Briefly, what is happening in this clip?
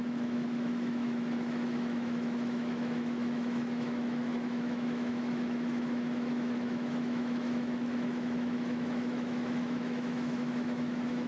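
Volvo B10BLE bus's rear-mounted six-cylinder diesel engine, heard from inside the cabin. It runs loudly and steadily, a strong even drone that holds the same pitch throughout.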